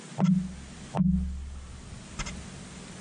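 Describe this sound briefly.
A metal nut driver knocking and clicking on the bolts of an outboard's water pressure valve cover as they are snugged down.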